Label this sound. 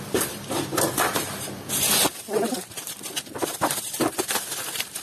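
packing paper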